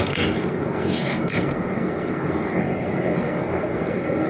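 Handling noises from a Penn Senator reel and rod: two sharp clicks, a short scrape, then another click, all within the first second and a half, followed by a steady faint hiss.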